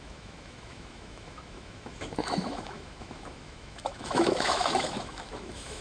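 Water splashing beside a small boat: two short splashes, about one and a half seconds in and again about four seconds in, the second one louder.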